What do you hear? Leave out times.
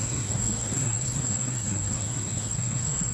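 Steady high-pitched drone of insects, unbroken throughout, over a low steady rumble.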